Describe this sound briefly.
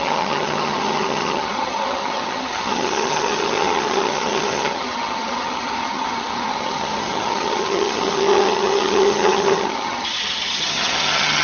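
Belt grinder running while a knife handle is sanded against the abrasive belt.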